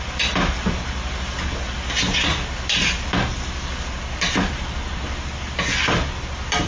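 Utensil knocking and scraping against a frying pan as stir-fried vegetables are stirred: a string of irregular clinks and knocks.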